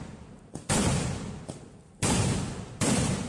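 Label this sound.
fireworks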